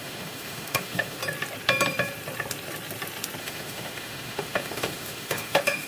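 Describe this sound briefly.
Food sizzling in a frying pan while it is stirred.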